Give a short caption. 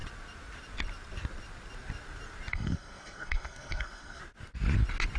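Camera shutters clicking in the surrounding crowd: about six sharp, irregular clicks.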